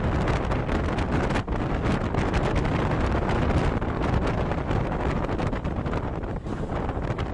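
Loud wind buffeting the microphone at the open window of a moving passenger train, over the steady rumble of the train running.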